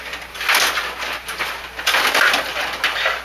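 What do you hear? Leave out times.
Hockey game play.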